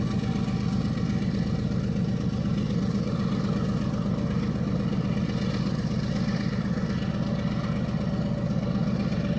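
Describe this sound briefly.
Diesel freight locomotive engine running steadily with a deep, fast-pulsing drone.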